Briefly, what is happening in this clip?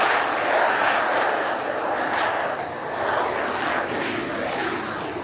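Kawasaki T-4 jet trainer's twin turbofan engines at take-off power as it rolls down the runway.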